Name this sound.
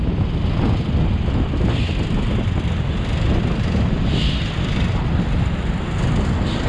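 road traffic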